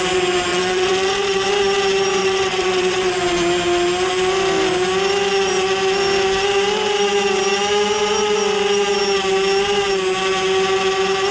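Small drone's electric motors and propellers whining steadily as it flies, heard from its onboard camera; the pitch wavers slightly up and down.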